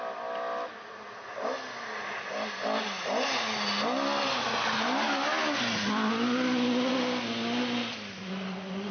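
Rally car driven hard on a gravel stage, its engine rising and dropping in pitch with quick revs and gear changes as it approaches. It is loudest about four and a half seconds in, with a rush of tyre and gravel noise as it passes, then the engine note fades away.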